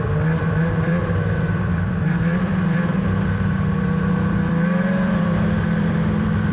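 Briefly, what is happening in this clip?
2000 Ski-Doo Summit 800's two-stroke twin engine running on the trail.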